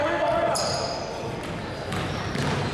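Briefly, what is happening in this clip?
Indistinct voices and calls of basketball players echoing in a large gymnasium, with a basketball bouncing on the hardwood court now and then.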